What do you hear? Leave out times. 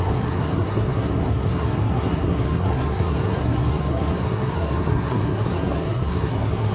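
Caterpillar C13 ACERT diesel engine of a NABI 40-foot transit bus, heard from the rear seats inside the bus.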